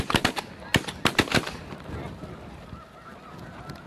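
A rapid volley of shotgun blasts from several guns at geese flying overhead, about seven shots in a second and a half. Faint goose calling follows.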